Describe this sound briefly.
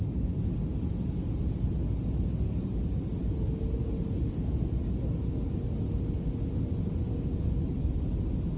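Airliner cabin noise in flight.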